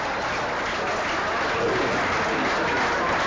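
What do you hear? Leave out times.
Audience applauding, steadily and growing a little louder.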